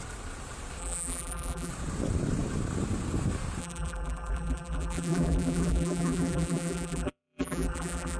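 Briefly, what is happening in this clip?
Traffic noise from a road jammed with cars, motorbikes and trucks.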